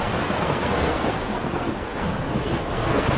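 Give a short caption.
Sea water washing around a small boat and wind buffeting the microphone, a steady noise with no breaks.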